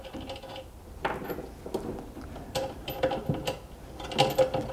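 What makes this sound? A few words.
terminal knob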